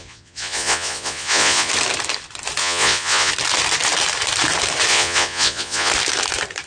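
Clear plastic zip-lock bags of diamond-painting drills crinkling as a hand shuffles through a bundle of them; the irregular crackling starts about half a second in.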